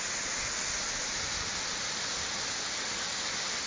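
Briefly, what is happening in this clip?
Waterfall pouring over a rock ledge into a pool.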